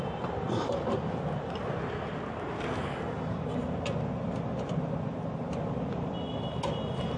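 A few light clicks and knocks from the gas stove's sheet-metal frame and burner fittings being handled, over a steady low background rumble.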